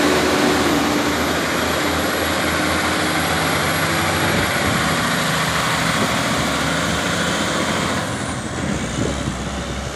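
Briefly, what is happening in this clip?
Diesel engines of Kenworth T800 tanker tractor-trailers working uphill as the trucks pass one after another, with a steady engine drone and road noise.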